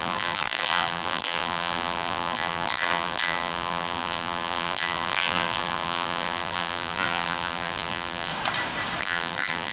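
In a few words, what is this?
rubber bands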